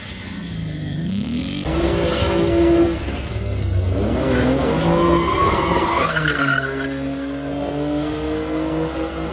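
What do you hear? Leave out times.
Drift cars' engines revving hard, their pitch climbing and falling again and again as the cars slide sideways, with tyres skidding and squealing on the asphalt.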